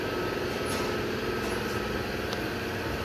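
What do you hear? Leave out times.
A steady mechanical hum of a running motor, with a few faint clicks.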